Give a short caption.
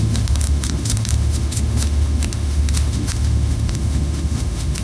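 Wild European rabbits chewing and tearing at fresh komatsuna leaves.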